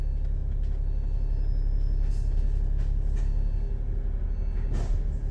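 Double-decker bus cabin rumble: the engine and drivetrain run low and steady, with a brief knock about four and a half seconds in.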